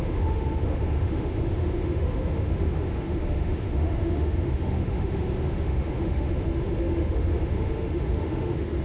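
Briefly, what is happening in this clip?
Cabin noise of a Boeing 787-9 on the ground after landing.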